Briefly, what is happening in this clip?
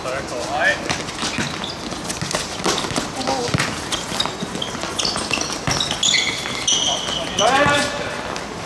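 Amateur football players shouting and calling to each other across an outdoor court, with scattered thuds of the ball being kicked and feet on the surface. The calls come in bursts.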